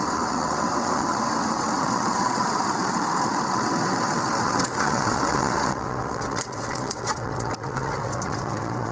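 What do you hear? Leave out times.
A vehicle's engine running steadily, heard from inside the cab as a loud low drone.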